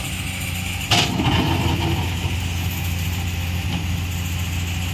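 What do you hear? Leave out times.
Komatsu PC210 LC hydraulic excavator's diesel engine running steadily as it digs and dumps earth.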